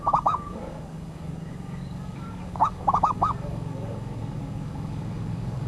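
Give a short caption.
Zebra dove (perkutut) cooing.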